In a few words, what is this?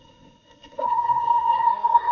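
animal call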